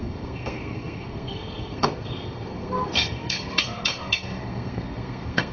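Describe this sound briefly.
Sharp chops of a large butcher's knife striking meat on a wooden chopping block: a few single blows.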